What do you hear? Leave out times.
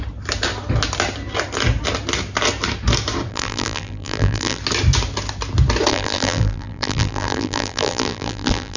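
Scissors snipping through clear tape around the rims of paper plates: a long run of quick, crisp cutting clicks.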